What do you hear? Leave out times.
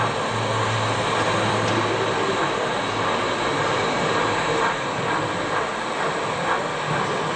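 Model trains running on a layout: a steady rolling rail noise.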